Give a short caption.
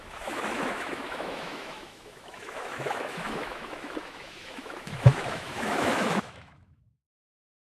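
Water splashing and sloshing in several surging swells.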